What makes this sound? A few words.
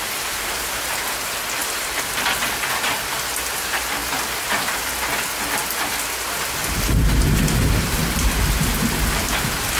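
thunderstorm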